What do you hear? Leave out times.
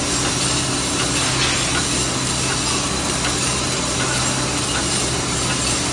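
Automatic flow-pack machine for disposable plastic cutlery sets running steadily: a continuous mechanical hum with a low steady tone and a few faint light clicks.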